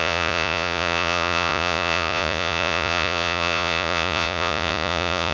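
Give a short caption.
Two-stage snowblower fitted with an aftermarket impeller kit, its engine running steadily under load as it clears and throws wet snow.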